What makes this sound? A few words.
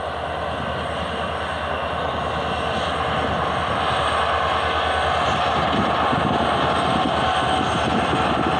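diesel locomotive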